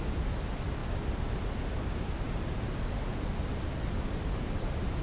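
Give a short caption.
Brown noise: a steady, unchanging rushing noise, heaviest in the deep bass and growing fainter toward the treble, like a deep rumble more than a hiss.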